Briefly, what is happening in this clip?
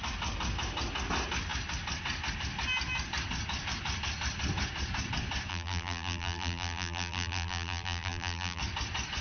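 Diesel engine of a three-wheeled cargo tricycle running with a rapid, even knocking beat.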